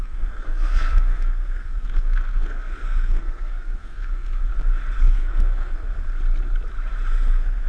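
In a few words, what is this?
paddling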